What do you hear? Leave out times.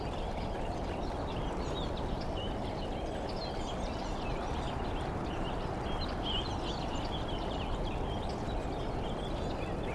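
Steady rushing wind and tyre noise from travelling along a road.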